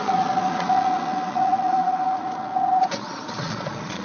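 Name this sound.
car chime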